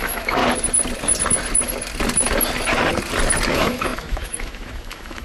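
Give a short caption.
Mountain bike rattling and clattering over a rough, rocky dirt trail, tyres crunching on dirt and stones, with sharp knocks from bumps.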